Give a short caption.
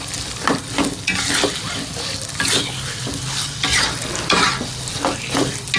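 Sambal paste and petai beans frying in a wok with a steady sizzle, while a spatula is stirred through them, scraping and knocking against the pan again and again.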